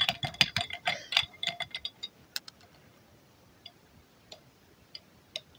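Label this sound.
plastic toy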